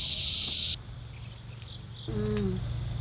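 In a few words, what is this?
insects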